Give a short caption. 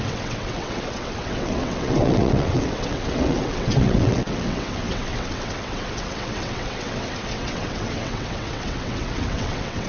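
Steady rain falling.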